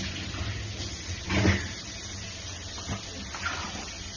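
Water running steadily from a kitchen tap as hands are washed under it.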